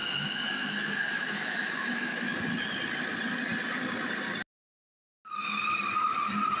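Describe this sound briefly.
Small Anex electric food processor's motor running while it grinds a raw beef and chicken mince kebab mixture with spices and herbs: a steady high whine.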